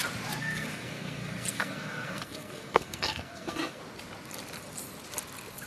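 A metal spoon clinking against a glass bowl of liquid sauce as it is stirred: one sharp clink about halfway through, then a few softer knocks.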